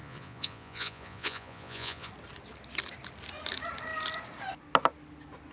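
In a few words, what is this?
chewing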